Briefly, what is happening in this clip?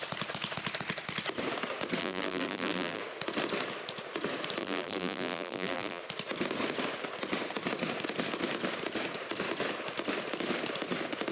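An 81-shot consumer fireworks cake firing a rapid, continuous barrage of shots and bursts.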